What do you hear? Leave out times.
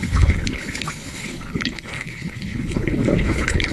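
Scuba regulator breathing heard underwater.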